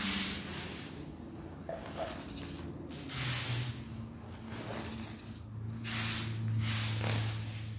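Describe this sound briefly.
Handfuls of dry powdered cleanser and baking soda sifting through fingers and pouring onto a soft powder heap, each pour a soft hiss, several times over. A low steady hum sits underneath.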